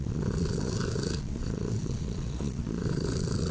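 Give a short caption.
Domestic tabby cat purring steadily, close up.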